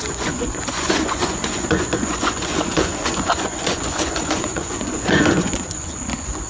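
Horse eating feed: soft, irregular crunching and rustling, with one louder knock about five seconds in.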